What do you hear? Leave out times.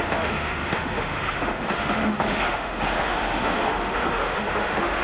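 Wagons-Lits passenger coaches rolling slowly past on the rails, their wheels giving irregular clicks and knocks over the rail joints above a low rumble.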